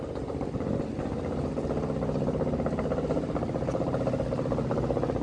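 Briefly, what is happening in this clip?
Fishing trawler's diesel engine idling with a steady, even throb.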